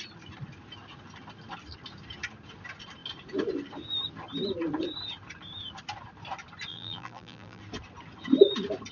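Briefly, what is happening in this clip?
Pakistani flying pigeons cooing over and over.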